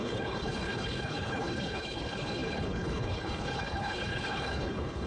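Siemens R160B subway train passing along the platform: rumble of wheels on rail under a steady electric whine from its propulsion. The whine fades out near the end while the rumble carries on.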